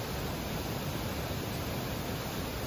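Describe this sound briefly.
Waterfall on the Petawawa River.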